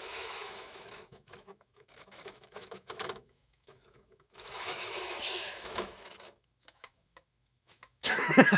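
Pro SC10 short-course truck's Reedy 3300kV brushless motor and drivetrain whirring on the bench under throttle, in two short bursts of about one and a half to two seconds each, one at the start and one about halfway through.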